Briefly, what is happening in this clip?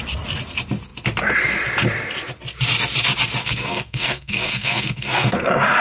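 Irregular scraping and rubbing strokes on the stripped metal floor of a Lada 2101, broken by sharp clicks and knocks, as dirt and loose flakes are scraped off.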